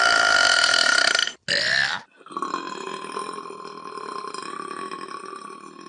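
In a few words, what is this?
burp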